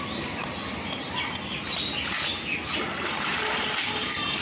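Small hand net dipped and swept through shallow canal water: a series of irregular splashes and sloshes, the sharpest about four seconds in.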